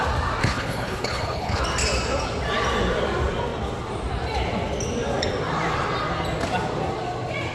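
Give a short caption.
Badminton play in a large hall: repeated sharp hits of rackets on the shuttlecock and thudding footsteps on the wooden court floor, with voices in the background and the hall reverberating.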